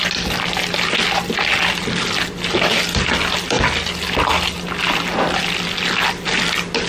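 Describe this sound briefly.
Hands kneading wet minced beef and pork in a stainless steel pot: irregular squelching and squishing of the mince as water is worked into it, with a few sharp clicks.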